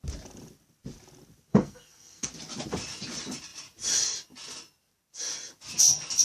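Knocks, bumps and rustling from people moving about off camera, with one sharp knock about one and a half seconds in.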